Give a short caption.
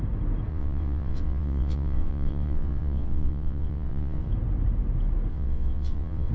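Steady in-cabin road and tyre noise with the Dacia Sandero Stepway's 1.5 dCi four-cylinder turbodiesel running, the car driving along at an even pace. A faint steady high whine runs underneath.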